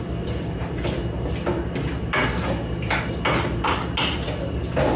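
Wooden spoon knocking and scraping against a skillet while stirring potatoes and leeks in chicken stock: a run of faint, irregular clicks, roughly two a second.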